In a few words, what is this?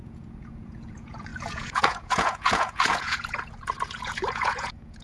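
water splashing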